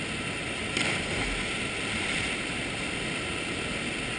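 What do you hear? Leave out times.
Steady rush of water pouring over a canal lock's spillway into churning white water.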